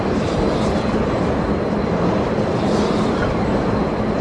Boulogne-sur-Mer, wind generators - BsM, wind generators
Large wind generators in the harbour of Boulogne-sur-Mer. Zoom H2.
April 2009